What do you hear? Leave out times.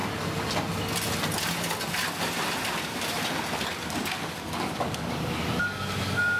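Caterpillar 328C tracked excavator's diesel engine running under load as it tears down a brick and timber building, with crunching and clattering debris throughout. A reversing alarm sounds in several spells of short, evenly spaced beeps.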